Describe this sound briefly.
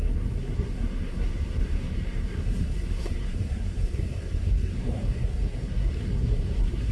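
A car driving on a snowy road.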